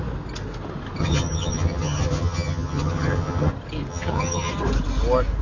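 Cab noise of a six-speed manual straight truck under way: the engine's steady low rumble, with two short rising whines near the end.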